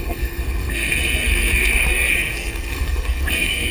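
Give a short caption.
Skateboard wheels rolling over asphalt with a steady low rumble, carrying three riders.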